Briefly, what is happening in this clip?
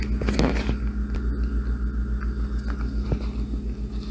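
Small plastic cable connectors of an LED light strip being handled and clipped together: a few sharp clicks and light rustling, over a steady low pulsing hum.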